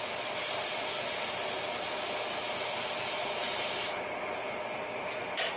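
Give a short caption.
Test-stand electric motor spinning its bearing surface while it is polished by hand, a steady hissing scrape over the motor's steady tone.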